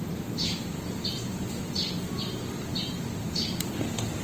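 A small bird chirping over and over, short high chirps roughly every half-second, with one sharp tick near the end.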